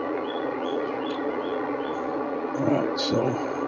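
Silicone spatula stirring a simmering cream sauce in a pan, with light scraping strokes about two or three a second that fade out after two seconds. Under it runs the steady hum of an induction hot plate.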